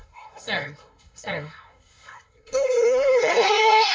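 Toddler's high-pitched wordless vocalizing: two short falling calls, then a long, wavering squeal near the end.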